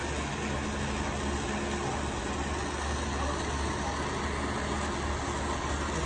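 Jeweler's gas torch burning steadily, a continuous rushing noise, as its flame keeps a 22k gold ingot molten on a charcoal block.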